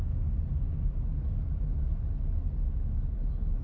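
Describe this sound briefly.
Car driving slowly, heard from inside the cabin: a steady low rumble of engine and road.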